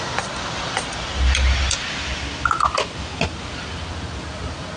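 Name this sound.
spray bottle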